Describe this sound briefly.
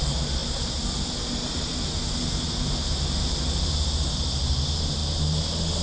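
Steady, high-pitched chorus of cicadas in the trees, over a low rumble.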